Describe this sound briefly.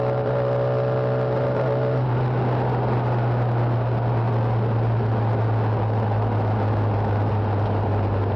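Datsun A14 engine in a Mazda 1000 ute running under way, with road noise.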